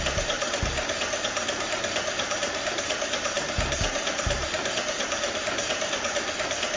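Replica of Moritz von Jacobi's 1834 electric motor running, its spinning commutator discs and contact arms making a rapid, even mechanical clatter, with an occasional low thump.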